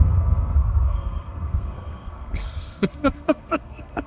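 Jet truck's jet engine running in afterburner: a loud, deep rumble that dies away about two seconds in.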